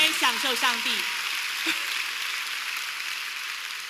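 A large congregation applauding, the clapping dying away gradually over a few seconds.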